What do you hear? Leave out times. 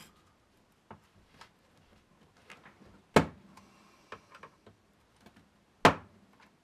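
Hard plastic clicks and knocks from a Shark Navigator vacuum's floor nozzle being worked with a screwdriver as its worn wheels are pressed back into place.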